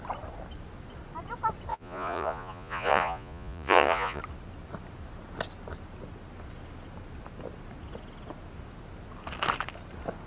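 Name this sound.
footsteps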